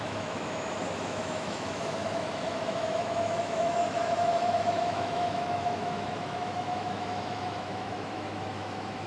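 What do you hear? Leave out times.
Train on the tracks.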